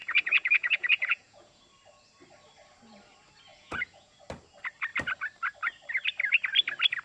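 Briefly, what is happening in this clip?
Male yellow-vented bulbul singing its fast chattering 'ropel' call, long runs of rapid sharp notes: one run early.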